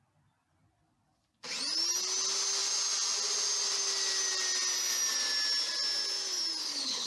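A workshop electric motor switches on about one and a half seconds in, with a whine that quickly rises to a steady pitch over a rush of air. Near the end the whine falls in pitch as the motor winds down.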